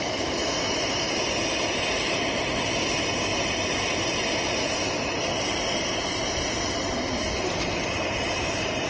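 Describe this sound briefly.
Optimus 111 pressure stove's burner running steadily, a constant even rush of noise with no change in level.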